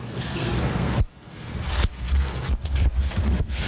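Microphone handling noise: a loud low rumble with rustling, dipping briefly about a second in.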